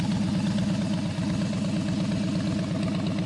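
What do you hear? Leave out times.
Harley-Davidson Fat Boy's air-cooled V-twin idling steadily through black slash-cut exhaust pipes, with an even, unchanging beat of firing pulses.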